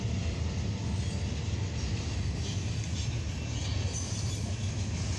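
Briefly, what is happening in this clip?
Freight train cars rolling through a grade crossing: a steady rumble and clatter of steel wheels on the rails as tank cars and boxcars pass.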